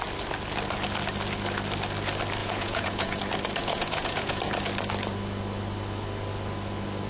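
Wire whisk clicking quickly and irregularly against a glass bowl as olive oil is beaten into a thick aioli emulsion. The clicking stops about five seconds in, leaving a steady low hum.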